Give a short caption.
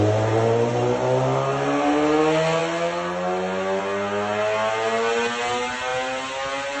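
2016 Suzuki GSX-R1000's inline-four, breathing through a full Voodoo exhaust, pulling at full throttle on a dyno.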